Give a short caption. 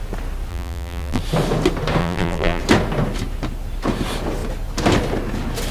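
Cardboard boxes being shifted and knocked about on wooden storage shelves during a search: an irregular run of knocks and scrapes.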